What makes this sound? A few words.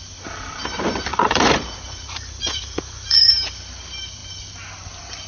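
power drill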